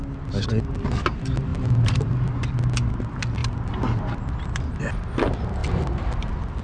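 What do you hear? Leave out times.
Clicks, knocks and small rattles of parts and tools being handled while an outboard engine's fuel tank is worked loose, over a steady low hum.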